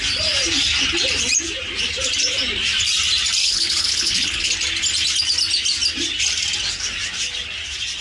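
A cage of lovebirds chattering, with many rapid high-pitched chirps overlapping, fading out near the end.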